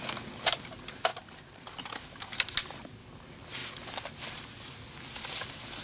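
Rifles being handled: a few sharp mechanical clicks and clacks, one about half a second in, another half a second later and a quick pair around two and a half seconds in, over rustling of clothing and dry leaves.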